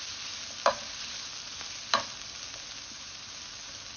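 Sliced onions and green chillies sizzling steadily in a little oil in a frying pan while a spoon stirs them. The spoon knocks against the pan three times in the first half.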